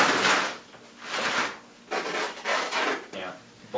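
Wooden canvas stretcher frame scraping and sliding across a concrete floor as it is shifted and lifted, with one long scrape at the start and several shorter scrapes after.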